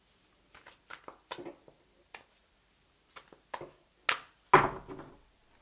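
Tarot cards being handled and laid down on a table: a scatter of light clicks and taps, then one louder thump about four and a half seconds in.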